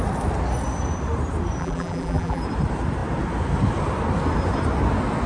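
Busy city street ambience: steady road traffic noise with a low rumble.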